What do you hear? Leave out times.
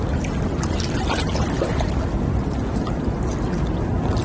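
Water lapping and trickling at the shore.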